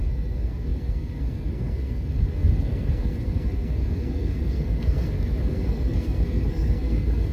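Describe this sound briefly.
Cabin sound of a Boeing 737-800 taxiing: a steady low rumble from its idling CFM56-7B engines and its landing gear rolling over the taxiway.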